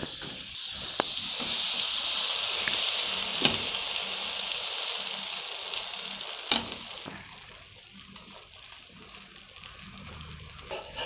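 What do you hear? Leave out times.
Milk-and-custard-soaked bread frying in butter on a hot pan.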